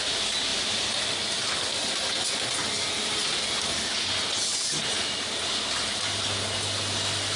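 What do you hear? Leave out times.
Automated brake caliper assembly machine (cartridge and piston insertion unit) running: pneumatic actuators clicking and hissing over a steady machine din.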